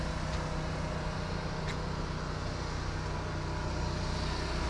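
Steady low hum of an idling engine, even and unchanging throughout.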